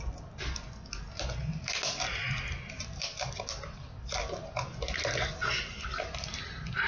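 Fingernails picking and scratching at the plastic shrink-wrap on a small cardboard blind box. It makes irregular sharp clicks and short bursts of cellophane crinkling as the wrap resists coming off.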